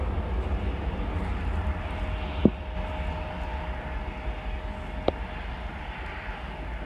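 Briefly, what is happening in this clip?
Distant jet airliner's engines on the runway: a steady rumble and roar that slowly fades.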